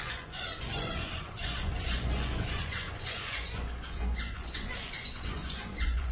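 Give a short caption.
Aviary finches chirping, a steady scatter of short high chirps and calls.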